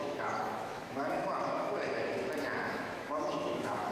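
A voice intoning a Buddhist chant in evenly spaced phrases about a second long, each held on fairly steady pitches with short breaks between.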